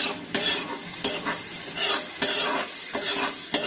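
Spoon scraping the spice tempering (tadka) out of a small pan onto kadhi, a series of short scrapes about one every half second.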